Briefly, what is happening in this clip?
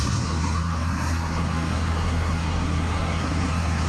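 Swaraj 963 tractor's three-cylinder diesel engine running steadily at low speed as the tractor drives toward the microphone.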